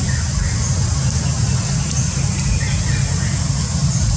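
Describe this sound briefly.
Outdoor ambience: a steady low rumble and a steady high hiss.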